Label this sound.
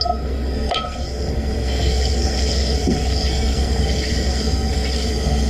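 fizzing water glass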